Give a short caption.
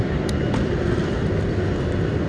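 Steady low rumble of wind buffeting the microphone on an open boat, swelling now and then, with a few faint clicks.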